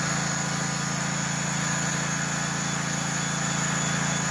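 Engine of a portable bandsaw sawmill running at a steady speed, a constant hum that does not rise or fall.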